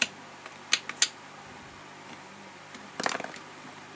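A few sharp clicks in the first second, then a short clattering run of clicks about three seconds in, over a steady low electrical hum and hiss.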